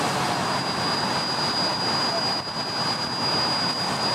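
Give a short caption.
Polson Logging Company No. 2 steam locomotive idling: a steady hiss of steam with a thin, high, unchanging tone held over it.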